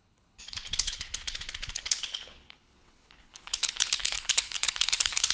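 Wooden massage roller worked firmly over the shoulder through a shirt: a dense run of fast wooden clicking and rustling that starts about half a second in, eases briefly near the middle, then picks up again, louder.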